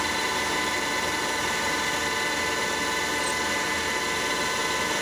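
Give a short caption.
CNC lathe running a machining cycle dry, without coolant: a steady spindle whine with several held tones over the noise of the tools cutting a small primer module.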